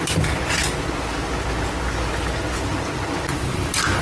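A metal spoon knocking and scraping against the side of a cooking pot while stirring chicken and potato stew. There are a few light clinks in the first second and one sharp clink near the end.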